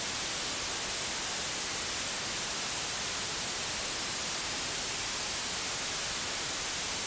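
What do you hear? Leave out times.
Loud, steady hiss of open-squelch static from a narrow-FM receiver tuned to the ISS 2 m downlink on 145.800 MHz, with no usable voice signal coming through.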